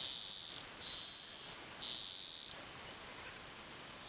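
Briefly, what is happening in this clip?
Steady high-pitched chorus of calling insects.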